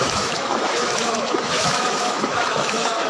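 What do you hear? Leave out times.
Floodwater flowing across flooded ground in a steady rushing hiss, with faint voices in the background.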